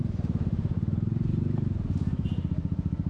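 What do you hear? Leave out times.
Street traffic with motorcycles running past, under a steady low rumble, with indistinct voices talking nearby.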